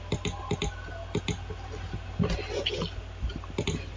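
Computer mouse clicking about four times, each click a quick pair of ticks as the button is pressed and released.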